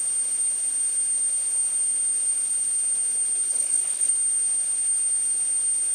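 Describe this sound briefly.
CNC induction quenching machine running: a steady hiss of water quench spray over the heated shafts, with a thin, steady high-pitched whine from the induction heater.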